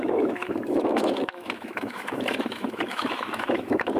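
Choppy sea water sloshing and slapping against the hull of a small wooden outrigger boat, with wind noise on the microphone, as an even loud rush full of irregular small splashes.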